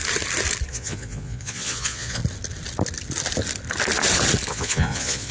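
Rustling and crunching from a person moving about on dry ground debris, with scattered small clicks and a louder rustling stretch a little after the middle.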